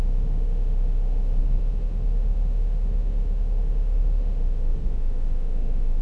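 Steady low rumble of a Ford car heard from inside the cabin, its engine running at low speed while the car waits to reverse into a parking space.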